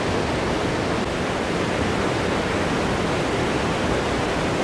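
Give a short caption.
Steady rushing of river water, a loud, even noise without a break.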